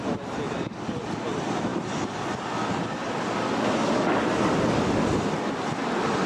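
Strong wind buffeting the camera microphone: a loud, rushing noise that swells and eases in gusts, building toward the middle.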